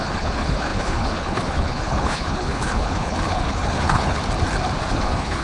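Steady rushing of the Seljalandsfoss waterfall, with wind rumbling on the microphone.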